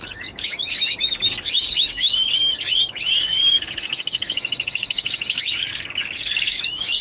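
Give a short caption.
A flock of canaries singing and chirping together with other small cage birds.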